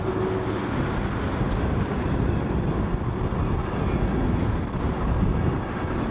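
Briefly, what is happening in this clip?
A diesel locomotive on a freight train passing close by at speed.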